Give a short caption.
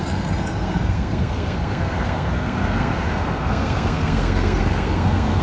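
Roadside motor traffic: a steady rumble of cars, trucks and auto-rickshaws, with several vehicles swelling up loud as they pass close by.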